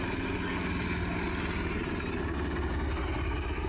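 Loud, steady chop of a Sikorsky MH-60R Seahawk's four-bladed main rotor and engines as the helicopter flies close overhead.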